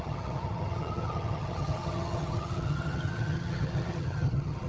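Suzuki V-Strom 650's V-twin engine running at low speed as the motorcycle rolls along, its pulsing getting louder about three seconds in. A thin wavering tone rises and fades in the middle.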